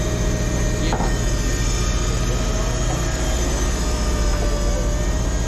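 Steady drone of a charter fishing boat's engine machinery, a low hum with a few faint steady tones over it. There is a brief faint tick about half a second in.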